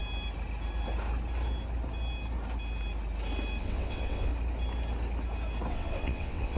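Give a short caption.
Tractor-trailer truck's reversing alarm beeping repeatedly in short high beeps over the steady low running of its diesel engine as the rig is manoeuvred.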